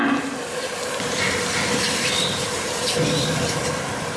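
A calf mooing, the call ending about a quarter of a second in, then a faint steady hum with a low, quieter call about three seconds in.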